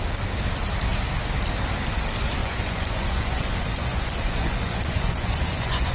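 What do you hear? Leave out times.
High-pitched insect chirping.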